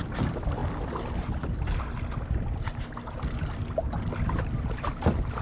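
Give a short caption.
Small choppy waves slapping and splashing against a kayak's bow, with many short splashes over a steady rumble of wind buffeting the microphone.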